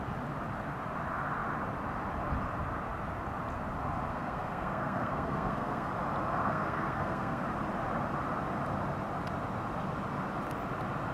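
Class 86 electric locomotive approaching at the head of a container train: a steady whirring drone with a low rumble, growing slowly louder.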